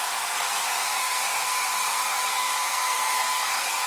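Handheld hair dryer running steadily: an even rush of blown air with a thin, steady whine from its motor.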